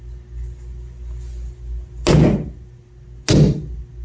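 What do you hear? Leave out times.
Rubber mallet whacking down onto wet paint puddles on a stretched canvas.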